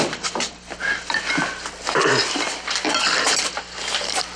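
Metal spoons clinking and scraping against crockery bowls as two people eat, in a quick irregular run of small clicks, the loudest cluster about two seconds in.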